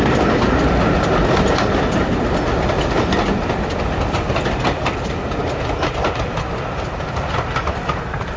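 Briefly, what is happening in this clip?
GWR Manor-class 4-6-0 steam locomotive 7820 Dinmore Manor running past with its train, the wheels clattering over the rail joints.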